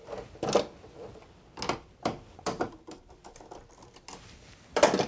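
Irregular clicks and taps of wires with small metal Ilsco tap connectors being handled and pushed back into circuit breaker terminals in an electrical panel, a louder click near the end.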